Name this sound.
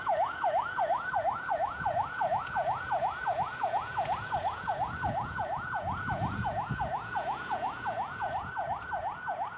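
siren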